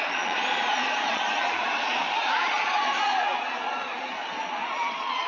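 Large crowd shouting and cheering, many voices overlapping in a steady din, with occasional whoops rising above it.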